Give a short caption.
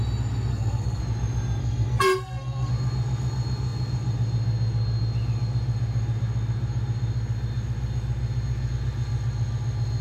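Coaches of a train rolling past as the rake pulls out.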